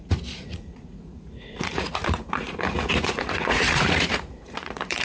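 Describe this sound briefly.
Plastic bags and packing in a shipping box being handled and crinkled.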